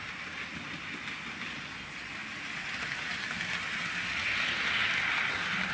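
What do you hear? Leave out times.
Hornby OO-gauge LB&SCR Terrier model tank engine running along the track with two wagons: a steady rushing whir of its small motor and the wheels on the rails, swelling as it draws closer, with the loudness jumping abruptly a few times.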